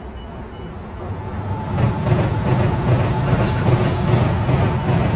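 Electric train approaching, growing louder over about two seconds, then running past with a steady rumble.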